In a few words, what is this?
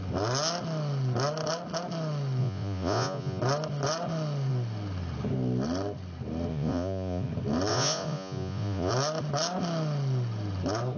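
car exhaust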